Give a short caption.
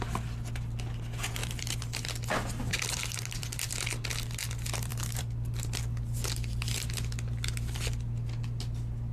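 Trading cards and a cardboard box being handled: scattered light clicks and taps.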